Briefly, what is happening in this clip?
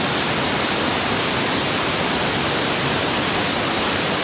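A steady, even hiss that holds at one level throughout, with no distinct events.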